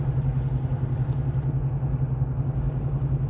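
Steady in-cabin drone of a Nissan Xterra cruising on a highway: engine and tyre noise with a strong, even low hum.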